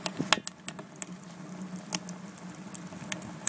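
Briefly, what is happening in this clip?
Wood fire crackling in the feed tube of a rocket stove heater: irregular sharp pops and snaps over a steady low hum.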